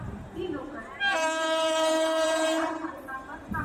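Train horn sounding one steady, loud blast of about a second and a half, starting about a second in, as a train passes at speed.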